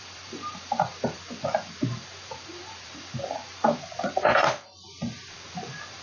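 Plastic parts of a Nerf Modulus blaster being handled and fitted together: a run of light knocks and clicks, with one loud sharp click about four and a half seconds in.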